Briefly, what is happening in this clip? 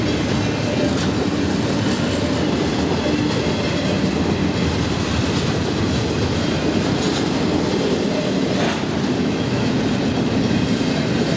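Double-stack intermodal freight train's stack cars rolling past.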